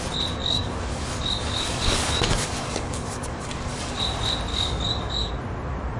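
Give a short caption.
A cricket chirping faintly in short runs of four or five quick high chirps.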